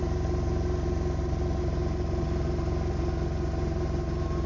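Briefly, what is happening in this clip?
Heavy vehicle's diesel engine running steadily as it drives along. It is heard from inside the cab, with road and wind noise over an even drone that neither rises nor falls.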